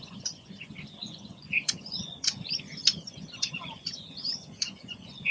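Small birds chirping and twittering throughout, with a handful of short, sharp clicks at irregular intervals.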